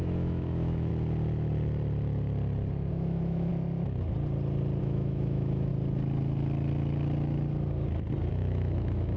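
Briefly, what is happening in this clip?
Ducati Scrambler 800's air-cooled L-twin engine under way, its pitch climbing as it accelerates and sinking as it eases off several times over, with abrupt breaks at gear changes.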